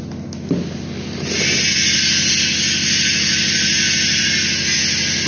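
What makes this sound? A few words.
hand mixing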